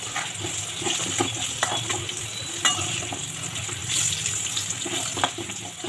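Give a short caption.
Potatoes deep-frying in hot oil in a metal kadai, sizzling steadily, while a metal spatula turns them, with scrapes and clinks against the pan throughout.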